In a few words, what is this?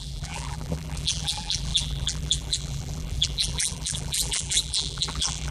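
bird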